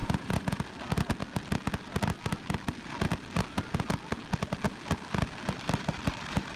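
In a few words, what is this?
fireworks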